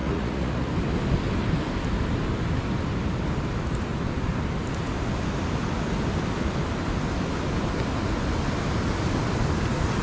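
Steady roar of wind rumbling on the microphone, mixed with surf washing on the beach.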